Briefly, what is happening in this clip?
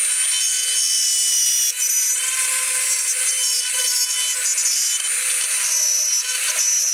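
Clicks and knocks of a plastic toolbox being handled.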